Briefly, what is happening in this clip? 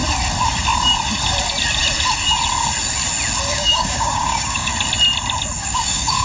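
Wild birds calling: a low call repeated over and over, with short high whistled notes and chirps above it.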